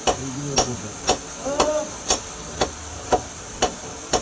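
A butcher's blade striking a wooden chopping block in sharp, evenly spaced knocks, about two a second.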